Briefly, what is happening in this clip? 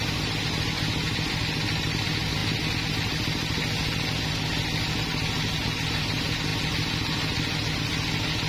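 Band sawmill running steadily, its blade cutting through a large log: a constant low machine hum under a steady hissing rasp of the blade in the wood.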